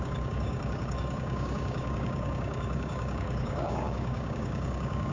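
John Deere 5310 GearPro tractor's diesel engine running steadily under a laser land leveller, a low drone with a thin, even whine above it.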